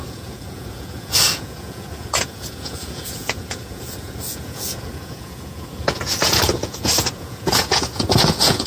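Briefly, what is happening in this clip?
Small objects being handled: scattered clinks, clicks and rustling.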